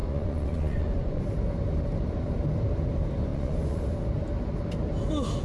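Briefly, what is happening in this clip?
Steady rumble of a road vehicle driving through a road tunnel: tyre and engine noise with a constant hum, and a few brief faint clicks.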